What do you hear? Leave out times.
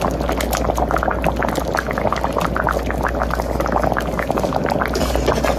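Pot of fish stew broth bubbling on low heat, a steady run of small, irregular pops and blips from the surface.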